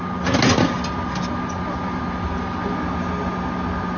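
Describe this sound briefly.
Open oven humming steadily.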